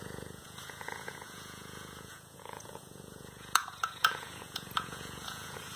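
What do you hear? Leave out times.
A cat purring steadily while she is brushed with a hand-held groomer, with a few sharp clicks scattered through, some in quick pairs.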